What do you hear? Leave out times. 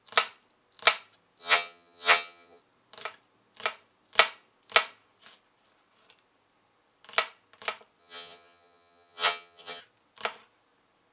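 Kitchen knife slicing a Japanese leek against a cutting board.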